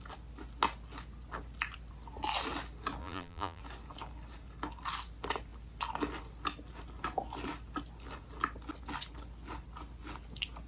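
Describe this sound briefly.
A person chewing a mouthful of food with the mouth closed.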